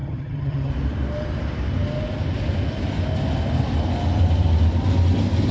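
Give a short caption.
Bucharest V3A articulated tram passing close by. Its traction motors whine upward in pitch in several steps as it gathers speed, over a low rumble of wheels on rails that grows louder.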